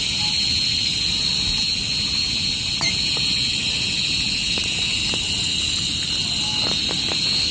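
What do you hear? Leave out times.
Dusk chorus of insects: a steady, high-pitched shrill made of several constant tones. Scattered sharp clicks and snaps run through it.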